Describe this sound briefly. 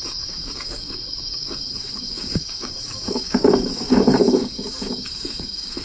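Steady high-pitched trilling of night insects, with a handful of short low voice sounds, brief hums or murmurs from the man eating, scattered through it.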